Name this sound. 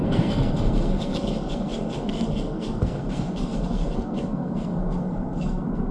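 camera handling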